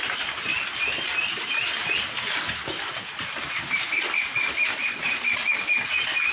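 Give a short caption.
Piglets feeding on green fodder, a steady mix of chewing and rustling clicks.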